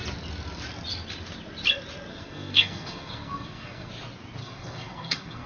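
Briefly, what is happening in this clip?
Birds chirping in short, separate calls.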